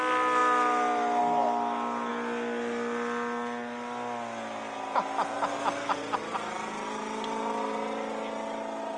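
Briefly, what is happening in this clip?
Engine of a large radio-controlled Polikarpov Po-2 biplane model in flight.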